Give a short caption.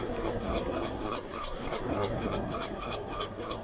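Sea waves washing steadily on a beach.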